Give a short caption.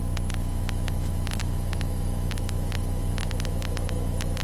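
Steady low drone in the cabin of a 1978 Cessna 152 in flight, with scattered faint crackling clicks of static.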